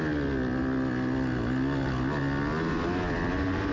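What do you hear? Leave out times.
Off-road vehicle engine running steadily under load, climbing a steep hill. Its note rises and falls several times.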